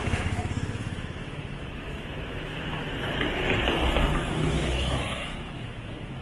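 Street traffic: cars and motorcycles passing. Their engine and tyre noise swells near the start and again about three and a half to four and a half seconds in.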